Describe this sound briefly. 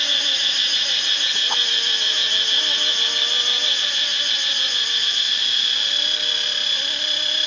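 Steady high-pitched chorus of chirring insects.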